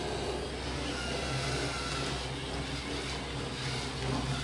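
Small electric motors of two LEGO sumo robots whirring steadily as the robots drive across the ring and meet in the middle.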